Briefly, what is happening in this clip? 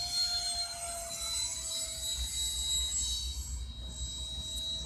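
Electric ducted fan of a Sapac EF2000 radio-controlled Eurofighter model jet whining steadily in flight, its pitch dipping and rising slightly as it flies past.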